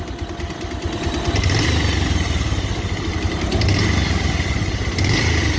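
Bajaj Pulsar 150's air-cooled single-cylinder engine idling with a rapid clattering tick ('kat kat kat') from the cylinder head. The engine note swells briefly about three times. The owner is sure the valves are at fault: a tappet problem or a stretched timing chain.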